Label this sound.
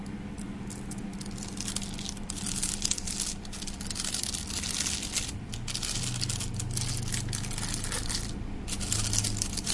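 foil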